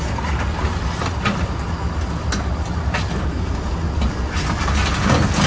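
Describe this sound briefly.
Crab work boat's engine running steadily, with water rushing along the hull. Over it, scattered clanks and rattles of wire crab pots being handled and emptied.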